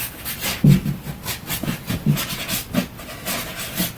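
Rustling, scraping and light knocks of the camera being handled up close, with one sharper thump about a second in.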